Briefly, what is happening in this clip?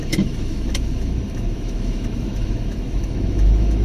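Car driving slowly, heard from inside the cabin: a steady low engine and road rumble, with occasional light clicks and rattles.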